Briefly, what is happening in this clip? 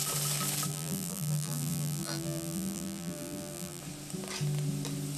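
Carrot and dried daikon strips sizzling in hot sesame oil in a stainless steel saucepan as they are slid in from a wooden board and stirred with wooden chopsticks. A few sharp clicks of chopsticks or board against the pan.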